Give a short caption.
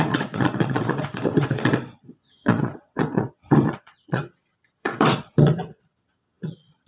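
Clicks, knocks and scraping of a screwdriver and metal parts against a microwave oven's sheet-metal base while a new turntable motor is fitted.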